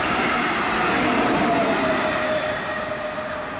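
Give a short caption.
Regional express train hauled by DB class 143 electric locomotive 143 135, with double-deck coaches, passing at speed.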